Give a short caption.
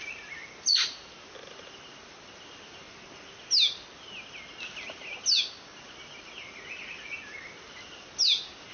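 Bird calls.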